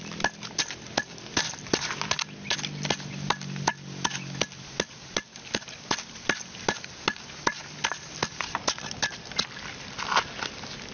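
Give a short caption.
Wooden pestle pounding dried red chilies and garlic in a stainless steel bowl.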